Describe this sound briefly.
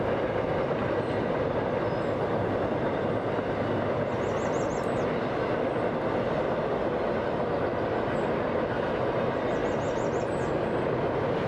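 Intermodal freight train rolling steadily past, its well cars loaded with containers and truck trailers: a continuous, even rumble of wheels on rail with no break.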